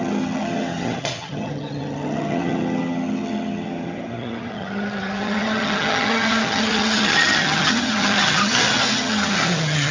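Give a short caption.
Rally cars, Ford Fiestas among them, powering one after another through a tight tarmac bend, engines revving hard with the pitch rising and falling through gear changes and wheelspin, tyres squealing.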